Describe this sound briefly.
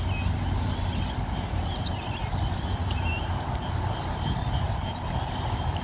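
Outdoor ambience.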